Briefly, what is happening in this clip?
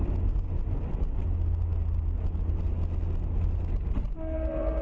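Steady low rumble of a moving car heard through a dashcam: engine and road noise.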